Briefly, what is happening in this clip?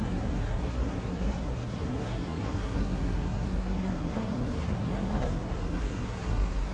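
City street traffic heard while riding among cars: a steady low rumble of vehicles with no single sound standing out.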